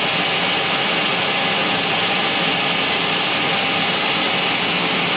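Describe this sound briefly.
Warner & Swasey No. 2 turret lathe running steadily just after start-up: the drive motor and headstock gearing give a steady mechanical hum.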